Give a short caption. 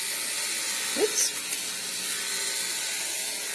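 Electric dog grooming clipper running steadily while it clips a dog's thick, curly coat.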